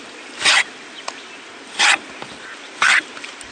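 Three short rasping scrapes, spaced about a second apart: a knife drawn through raw chicken breast and across a bamboo cutting board.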